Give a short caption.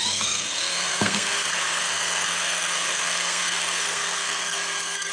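Corded electric hand drill mounted in a drill-press stand, its motor whining.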